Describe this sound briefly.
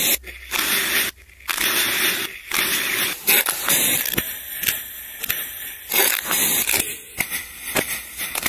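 Kinetic sand being scooped with a spoon, punched with a round metal cutter and sliced with a knife.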